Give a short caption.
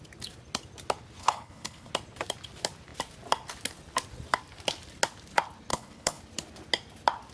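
Wooden pestle pounding in a clay mortar.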